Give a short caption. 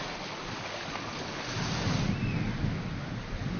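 Sea surf washing on a sandy beach.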